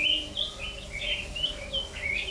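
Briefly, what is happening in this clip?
Caged cang meratus songbird singing short high chirps and trills.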